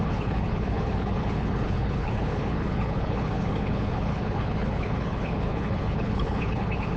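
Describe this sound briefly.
Busy road traffic heard from a bicycle in the flow: a steady din of engines and tyres.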